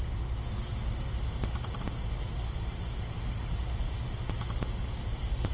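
A jay's beak hammering at a nut on a pine branch: about six sharp taps, scattered unevenly, over a steady low rumble.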